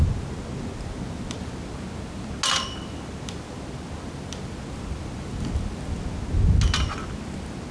Niedertiefenbach, Beselich - flag
quite village, winter night, a flag in the low wind
(Sony PCM D50)
Beselich, Germany, 19 December 2012